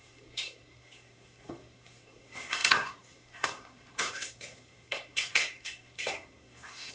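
Chopsticks clicking and tapping against food containers and dishes while eating: a quick run of sharp clicks from about two and a half seconds in, the loudest near the start of the run, over quiet room tone.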